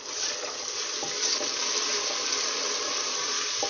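Freshly added chopped tomatoes sizzling in hot oil with fried spring onions in a pressure cooker, a steady hiss that swells about half a second in, as a silicone spatula stirs with a few light knocks against the pot.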